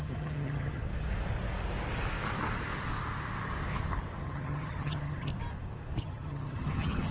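Steady low rumble of a vehicle on the move, engine and road noise, with a few light clicks.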